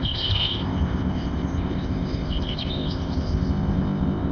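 Birds chirping in short bursts, once near the start and again about halfway through, over a low steady outdoor rumble.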